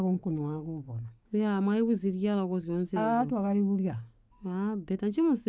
Chinonge, Binga, Zimbabwe - Banene, what are the bush fruits you used to eat...
Eunice asks her grandmother about how the BaTonga used to survive in the bush after their forceful removal from the fruitful land of their ancestors at the Zambezi. Her grandmother lists some of the bush fruits they used to collect like Makuli or Mutili and describes how they used to prepare them for dishes...
a recording from the radio project "Women documenting women stories" with Zubo Trust.
Zubo Trust is a women’s organization in Binga Zimbabwe bringing women together for self-empowerment.